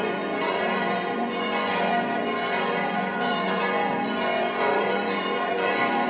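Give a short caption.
Several large bronze church bells (Pfundner, Vienna, 1960) swinging and ringing together in a full peal, heard close up from inside the bell chamber.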